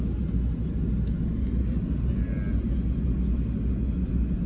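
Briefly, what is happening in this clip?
Steady low rumble inside the cabin of a British Airways Airbus A380 taxiing, from its Rolls-Royce Trent 900 engines and the airframe rolling over the taxiway.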